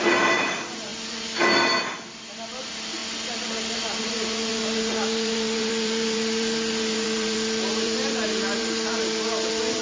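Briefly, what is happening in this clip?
Underground hydraulic drill rig running with a steady hiss and hum.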